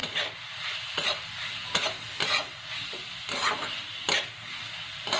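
Onion-tomato masala sizzling in a metal kadhai while a spatula stirs it, scraping against the pan in repeated strokes roughly every half second over a steady frying hiss.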